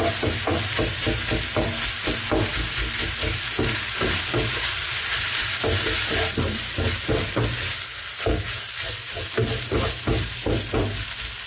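Kimchi fried rice sizzling in a stone-coated wok while a wooden spatula stirs and scrapes it, with frequent irregular knocks of the spatula against the pan.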